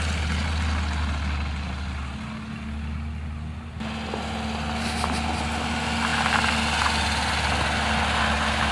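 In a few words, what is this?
car engine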